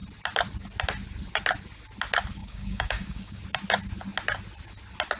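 Computer mouse button clicking: sharp, irregular clicks, often in close pairs like a press and release, one or two pairs a second, as the points of a lasso selection are placed.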